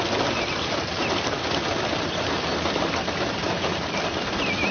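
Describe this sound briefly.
Small birds chirping over a faint outdoor background.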